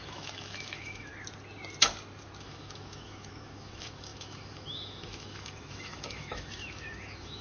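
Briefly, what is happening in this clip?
Wooden spoon knocking and scraping against a ceramic mixing bowl and a metal cake tin as thick fruit cake batter is spooned in and smoothed: a scatter of sharp knocks.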